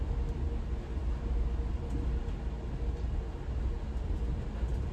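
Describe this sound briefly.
Inside a MAN Lion's Intercity LE 13 diesel bus on the move: a steady low engine and road rumble.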